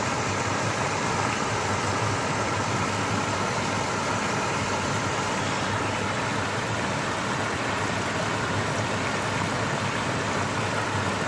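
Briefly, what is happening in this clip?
Water pouring steadily over a low concrete weir and churning in the pool below, an even rushing sound.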